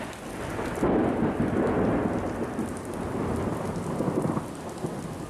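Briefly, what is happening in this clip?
Heavy rain falling steadily.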